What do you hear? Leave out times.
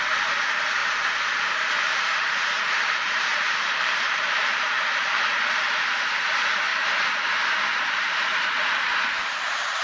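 Steam hissing steadily out of a fumarole, a geothermal steam vent.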